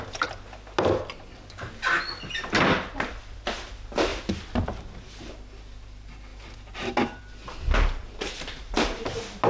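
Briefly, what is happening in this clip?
Kitchen clatter: scattered knocks and clinks, with brief faint voices.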